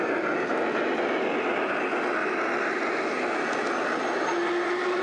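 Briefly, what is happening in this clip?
G-scale model train with large steam locomotives and tank cars rolling past close by, a steady running noise of wheels on track.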